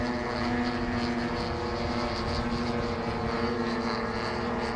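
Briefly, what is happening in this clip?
Engines of several radio-controlled model Stampe biplanes flying in formation. Their tones overlap and drift up and down in pitch as the planes pass and change throttle.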